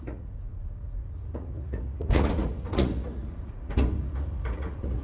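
The hood of a 1960 Chevrolet Brookwood wagon being unlatched and raised: a few clunks from the hood and its latch. The loudest come about two and a half seconds in, again at four seconds, and near the end.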